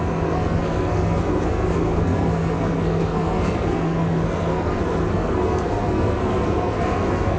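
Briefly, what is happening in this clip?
Cab sound of a DB class 140 (E 40) electric locomotive running at a steady 80 km/h with a heavy freight train: a constant rumble of wheels on the rails with steady humming tones over it.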